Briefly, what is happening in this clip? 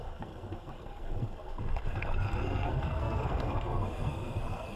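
Scuba diver breathing through a regulator, heard underwater.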